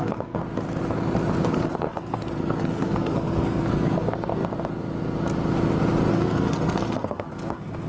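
Paintball markers firing rapidly and continuously, a dense fast rattle that holds steady, with a brief dip about seven seconds in.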